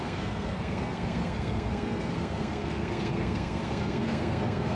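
Tour speedboats' outboard motors running, a steady low engine noise blended with the wash of water.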